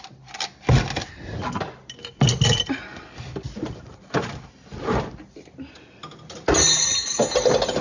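Art supplies being handled and set down on a table: two sharp knocks about one and two and a half seconds in, scattered small clinks and taps, then a longer rattling clatter near the end.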